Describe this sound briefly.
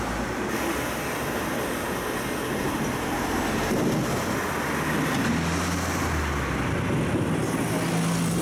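Electric tram running along its rails, heard from inside the car: a steady rumble of wheels and running gear.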